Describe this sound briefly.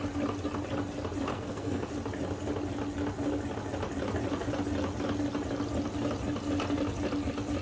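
Electric meat grinder running steadily with a constant motor hum while it grinds jelly.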